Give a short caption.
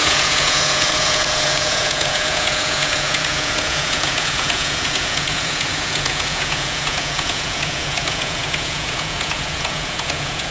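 Model train of a yellow Plan U railcar running along the track.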